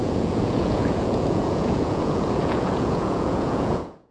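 Ocean surf washing through the shallows, a steady rush with wind buffeting the microphone; it fades out about four seconds in.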